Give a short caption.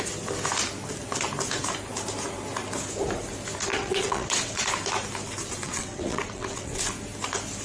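Sheet of origami paper being folded and creased by hand.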